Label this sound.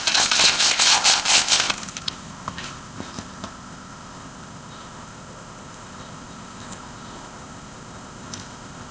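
noodle bowl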